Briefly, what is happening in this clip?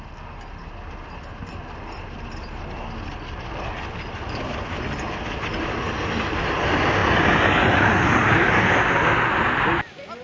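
Sled-dog team and sled passing close: a rushing hiss of sled runners and paws on packed snow that grows steadily louder as the team approaches.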